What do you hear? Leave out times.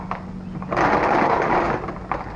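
Brown paper takeout bag rustling and crinkling in several bursts as wrapped food items are pulled out of it.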